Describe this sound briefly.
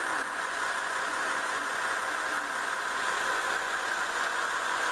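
KiHa 47 diesel railcar's engine idling at a standstill, a loud, steady drone.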